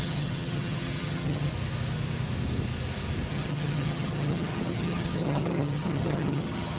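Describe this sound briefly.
Approaching freight train's diesel locomotives, led by an EMD SD40-2, working hard under a heavy load: a steady low engine drone that slowly grows louder.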